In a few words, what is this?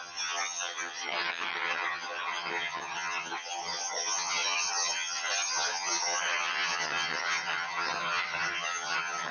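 rain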